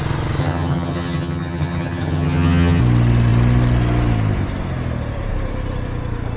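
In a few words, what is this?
vehicle engine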